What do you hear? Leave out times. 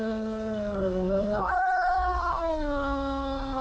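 Two domestic cats yowling at each other in a threatening face-off before a fight: long, drawn-out yowls, each sliding slowly down in pitch.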